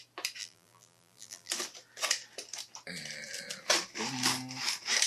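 A blade slicing open a cardboard comic book mailer (a Gemini mailer): a run of short, scratchy cuts and rasps, with the cardboard rustling as it is worked open.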